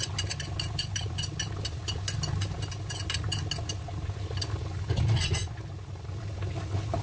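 Wooden spatula stirring chopped tomatoes and parsley in a saucepan on the stove: quick clicks and scrapes against the pan for the first few seconds, and a louder scrape about five seconds in, over a steady low hum.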